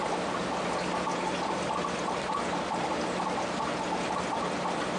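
Aquarium water splashing and bubbling steadily, many small irregular blips, over a steady low hum.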